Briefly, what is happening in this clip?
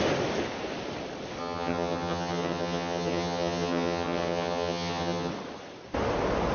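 Ocean waves breaking and rushing, the surf noise swelling and fading, with wind buffeting the microphone.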